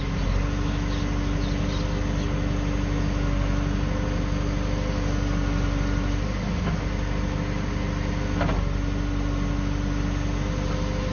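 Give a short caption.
Tractor diesel engine running steadily.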